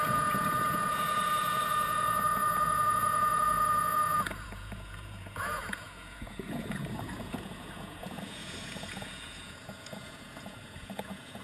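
Underwater scooter (diver propulsion vehicle) motor running with a steady high whine for about five seconds, then cutting off suddenly. A short bubbling gurgle follows about a second later, over a quiet low underwater rumble.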